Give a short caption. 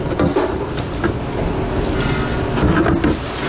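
Food-prep handling sounds at a sandwich counter: a scatter of sharp clicks and knocks with some rustling.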